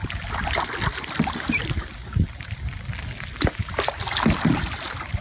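Kayak paddling through shallow floodwater: the paddle dips and splashes, with scattered sharp knocks from the plastic hull and paddle.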